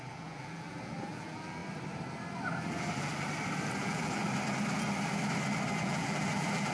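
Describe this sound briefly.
New Holland TC5080 Hillside combine harvester running.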